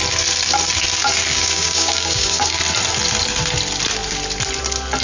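Curry leaves and mustard seeds sizzling and crackling in hot oil in a nonstick frying pan, stirred with a spatula: the tempering stage of a South Indian stir fry.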